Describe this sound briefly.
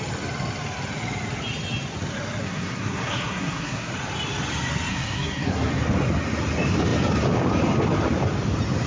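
Road traffic heard from the back of a moving motorcycle: the running engines of the bike and the surrounding motorbikes and cars in slow, congested traffic.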